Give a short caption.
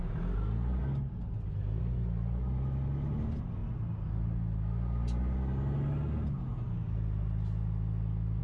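Kenworth T800's Caterpillar C15 diesel, straight-piped, pulling hard as the truck accelerates through the gears.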